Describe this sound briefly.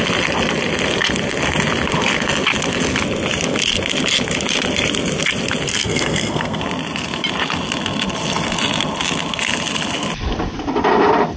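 Eggs frying in a small pan on a gas canister camp stove, sizzling with many sharp crackles and pops.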